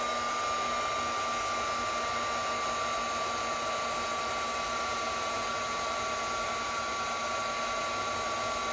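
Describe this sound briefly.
Handheld craft heat-embossing tool running steadily: a fan hiss with a thin, steady whine. It is blowing hot air to melt gold embossing powder on a stamped sentiment.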